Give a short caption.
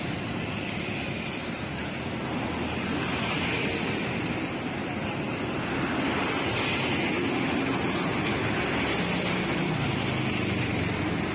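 Steady drone of heavy diesel engines.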